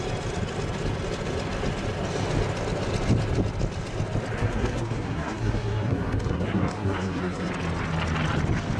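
F4U-4 Corsair flying overhead, its 18-cylinder Pratt & Whitney R-2800 radial engine and propeller giving a steady, loud drone.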